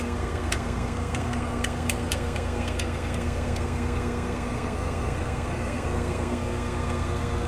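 Steady hum of a running air-conditioning unit, with a few light clicks in the first three seconds.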